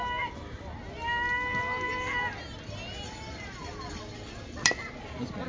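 A bat hitting a pitched ball: one sharp crack about four and a half seconds in, the loudest sound, followed by scattered voices. Before it, two long, high calls are held at a steady pitch.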